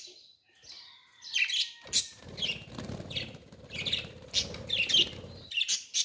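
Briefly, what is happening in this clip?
Caged budgerigars chattering: a busy, near-continuous mix of short high chirps, warbles and squeaks.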